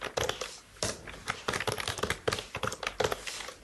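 Typing on a computer keyboard: quick, irregular keystroke clicks, faint.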